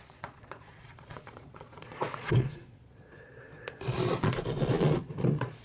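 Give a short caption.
A knife blade cutting and scraping along the edge of a cardboard-backed plastic blister pack.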